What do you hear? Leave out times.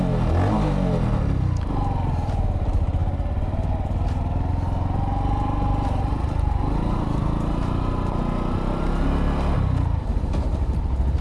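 Bajaj Platina H Gear's 115 cc air-cooled single-cylinder twin-valve DTS-i engine being ridden.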